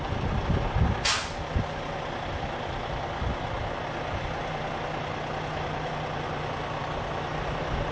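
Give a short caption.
Semi truck's diesel engine rumbling as it finishes backing up.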